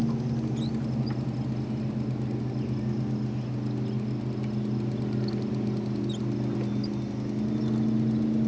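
Boat motor running steadily at trolling speed: an even low drone that holds the same pitch throughout.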